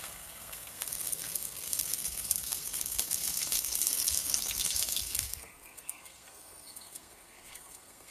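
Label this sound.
frying food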